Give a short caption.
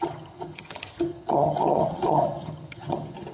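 Metal pick scraping and chipping at a hard crust of dirt and rust caked on a knife blade, in quick runs of short strokes with brief pauses between them.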